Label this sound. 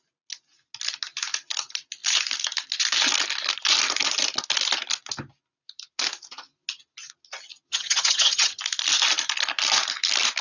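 card pack wrapper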